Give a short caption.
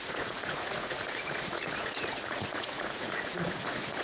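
Water pattering and trickling, a steady dense crackle of small drips.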